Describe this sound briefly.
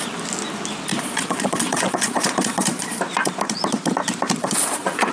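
Stone roller of an ammi grinding stone rolled back and forth over whole black peppercorns and fennel seeds on a stone slab.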